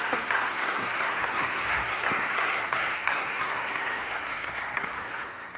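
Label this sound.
audience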